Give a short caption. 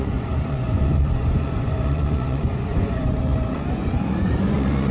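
Volvo recycling truck's diesel engine running as the truck creeps forward, a steady rumble.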